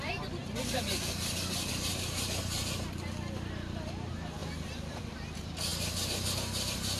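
Several people talking casually over a steady low hum, with two spells of hiss, about half a second in and about five and a half seconds in.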